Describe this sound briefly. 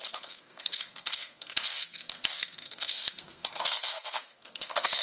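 Socket ratchet wrench clicking in quick runs as the engine mount bolts are undone, with short pauses and a few metal clinks of tools and bolts.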